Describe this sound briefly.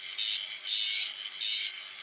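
Bosch angle grinder running at a steady speed while a small part is pressed against its disc again and again, giving many short, harsh grinding strokes over the motor's hum.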